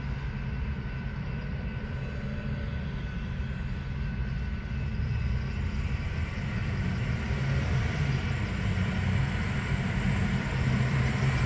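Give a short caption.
Loaded coal hopper cars rolling past, a steady low rumble of steel wheels on rail, with road traffic passing in the foreground.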